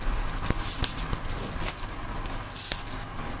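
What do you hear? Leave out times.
Light handling noises: scattered small clicks and rubbing as a latex ink sac is worked onto a fountain pen section with a bent-wire sac spreader.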